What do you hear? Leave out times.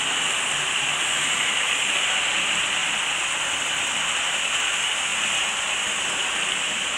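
Hornby model trains running on the layout.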